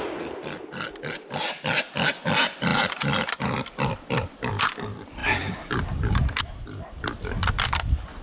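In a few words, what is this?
gunshot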